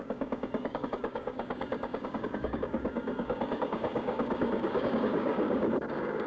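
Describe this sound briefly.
UH-1 Huey helicopter with a rapid, even rotor beat that grows louder.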